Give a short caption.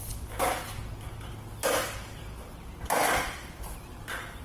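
Skateboard hitting a concrete floor: a series of sharp clacks and knocks.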